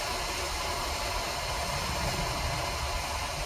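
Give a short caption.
A small motor running steadily.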